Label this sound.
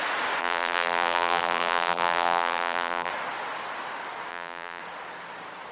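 cricket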